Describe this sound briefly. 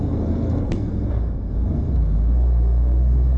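Diesel engine of a loaded semi-truck pulling in a low-range gear, heard from inside the cab.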